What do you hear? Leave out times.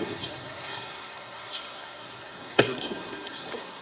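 Heavy rain falling steadily.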